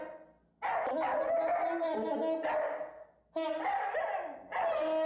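A dog howling along with a saxophone being played. There are two long phrases of held sax notes with the dog's wavering howl over them: one starting about half a second in and one starting a little past the middle, with a brief pause between them.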